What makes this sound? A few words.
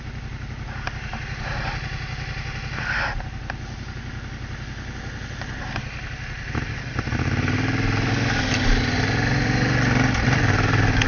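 motorcycle engine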